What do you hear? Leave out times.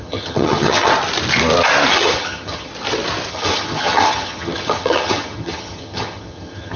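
Clear plastic bubble-wrap packing being handled.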